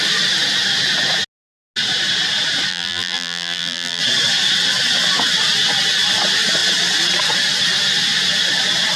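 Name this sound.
insects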